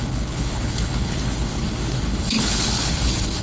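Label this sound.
sizzling meat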